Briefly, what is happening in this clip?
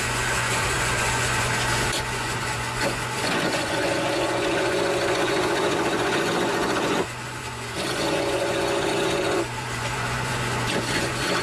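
Small wood lathe running with a steady motor hum while a hand-held turning tool cuts cocobolo pen blanks on a mandrel.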